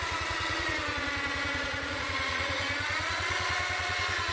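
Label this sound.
electric winch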